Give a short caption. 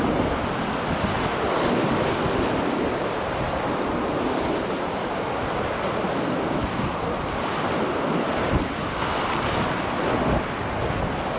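Rushing whitewater rapids on a river in spate heard close up from a kayak, with water splashing around the paddle and boat and wind buffeting the helmet-mounted microphone.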